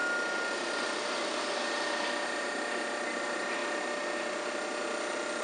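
Toden Arakawa Line 8500-series tram standing at the stop with its onboard equipment running: a steady mechanical whir with a steady high whine over it.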